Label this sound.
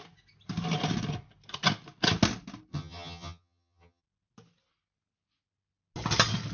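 sink tap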